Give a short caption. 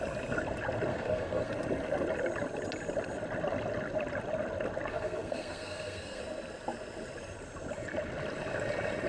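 Steady muffled underwater noise heard through a dive camera's housing, with a diver's scuba regulator breathing.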